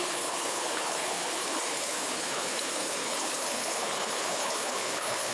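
Dyson ball upright vacuum cleaner running on carpet: a steady rush of suction air with a thin, steady high whine from the motor. Its brush bar has just been cleared of clogged dog hair.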